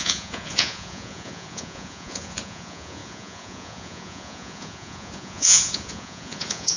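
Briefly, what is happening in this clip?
Small plastic building bricks and wheel pieces clicking and snapping together by hand: irregular sharp clicks with a few louder snaps, and quiet handling rustle between them.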